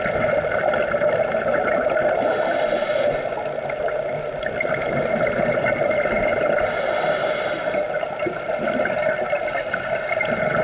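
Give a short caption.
Underwater scuba ambience.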